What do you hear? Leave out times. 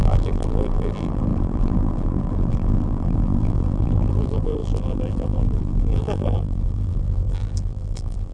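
Car engine and tyre noise heard inside the cabin of a moving car.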